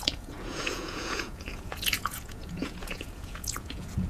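Close-miked mouth sounds of someone eating a breaded veggie McChicken sandwich: soft chewing with faint, scattered crunchy clicks.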